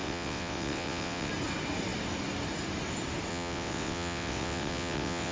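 Heritage passenger carriages rolling past at speed: a steady running noise of steel wheels on the rails.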